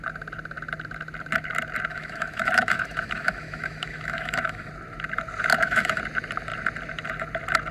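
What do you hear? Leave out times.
Water spraying hard from a fire hose, a steady hissing rush with crackling droplets, over the low hum of a fire engine running.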